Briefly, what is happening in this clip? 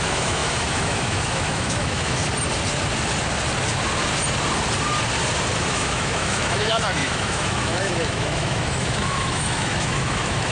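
Motorcycle and traffic engines running alongside the voices of a large crowd on foot, together making a loud, steady din.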